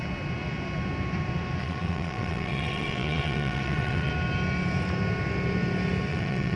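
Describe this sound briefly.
Steady low rumble of distant engines and traffic.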